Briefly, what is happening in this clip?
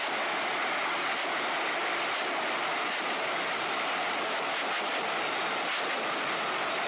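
The Shockwave jet truck's three Pratt & Whitney J34 turbojet engines running in place, a loud steady jet roar.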